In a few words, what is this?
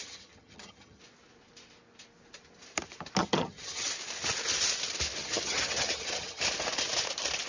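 aluminium foil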